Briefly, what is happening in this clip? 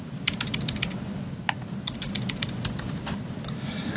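Typing on a laptop keyboard: a few single key clicks.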